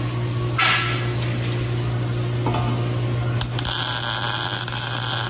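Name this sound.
welder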